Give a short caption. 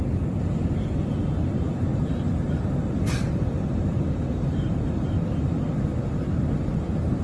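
Steady cabin noise inside a jet airliner on its landing approach: the engines and the rush of air heard through the fuselage as a loud, even low rumble.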